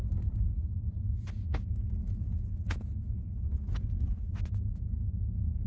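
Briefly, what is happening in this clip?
Steady low road rumble heard inside a car driving on an unpaved gravel road, with a few sharp clicks in the latter half.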